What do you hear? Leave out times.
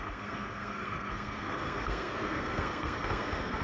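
Ski-Doo Expedition 900 ACE snowmobile cruising at a steady speed, its three-cylinder four-stroke engine running evenly, with wind on the microphone.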